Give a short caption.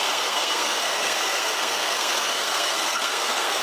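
Milwaukee portable bandsaw running steadily while its blade makes a short cut through a small steel nut held down on a sliding sled.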